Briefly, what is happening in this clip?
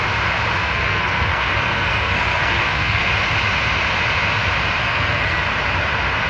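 Ryanair Boeing 737 jet engines running at taxi power, a steady whine and rushing noise that holds one level and pitch throughout, before the take-off run.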